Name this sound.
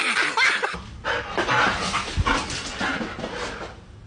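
dog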